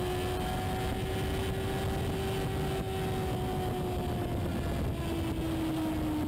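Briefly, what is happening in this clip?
2013 Kawasaki ZX-6R 636's inline-four engine heard onboard at track speed, over wind rush.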